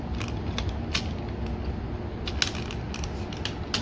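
Small plastic clicks and creaks from the joints of a Transformers Masterpiece MP-26 Road Rage figure as its wing parts are turned by hand. Scattered clicks, the sharpest about a second in, midway through and near the end, over a steady low room hum.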